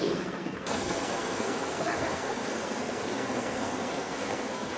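Gauge 1 model train of coaches running along the track behind a live-steam locomotive: a steady rushing noise of wheels on rail, which changes abruptly about half a second in.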